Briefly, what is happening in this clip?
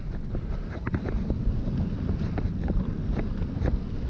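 Mountain bike descending a rocky downhill trail: tyres rumbling over stones, with frequent irregular clicks and rattles from the bike, and wind buffeting the action camera's microphone.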